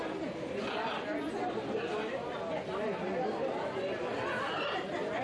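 Chatter of several people talking at once, with overlapping voices that no single word stands out from.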